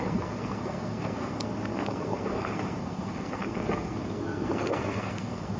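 A hooked walleye being reeled in on a spinning rod: steady water and reel noise with a few light splashes as the fish thrashes at the surface.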